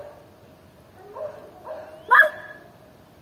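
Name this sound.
dog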